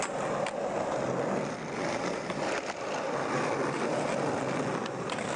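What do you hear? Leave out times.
Skateboard wheels rolling over rough concrete, with sharp clacks as the board pops and lands and long scraping grinds along a concrete ledge. Abrupt cuts between takes.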